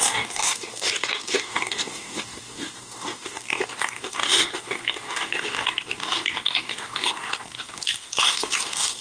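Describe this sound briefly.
Close-miked chewing of French fries dipped in ketchup, with many sharp, irregular mouth clicks and smacks.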